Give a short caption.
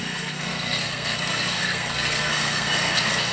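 REDVERG RD-SB60/950BS-E two-stage snowblower's American-made Briggs & Stratton engine running steadily while the machine clears snow.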